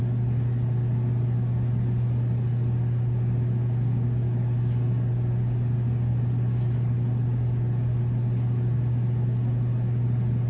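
A steady low electrical or mechanical hum holding one pitch without change, with a few faint ticks above it.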